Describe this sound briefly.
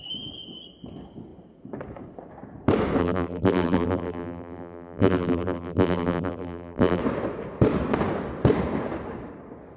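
A dense barrage of fireworks: loud bangs and booms one after another, each trailing off in an echo, with crackling between them.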